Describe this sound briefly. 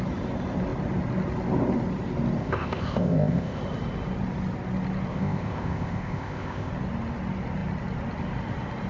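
Distant city traffic, a steady rumble under a constant low hum.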